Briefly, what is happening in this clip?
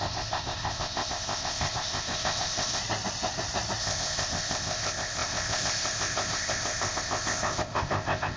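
Durango & Silverton narrow-gauge steam locomotives, a double-header led by K-28 No. 476, working: a steady hiss of steam with a rapid, even pulsing chuff.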